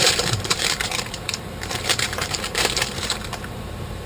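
Plastic snack packet crinkling and crackling as it is torn open by hand, a run of sharp crackles over the first three seconds, then quieter handling.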